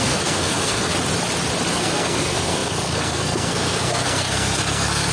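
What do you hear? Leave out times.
A van driving on a mountain road, recorded from outside its window: wind buffets the microphone over the tyre noise and the engine's steady hum.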